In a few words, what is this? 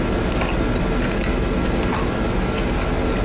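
chewing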